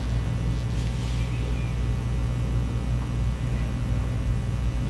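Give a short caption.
A steady low hum with faint, scattered sounds over it.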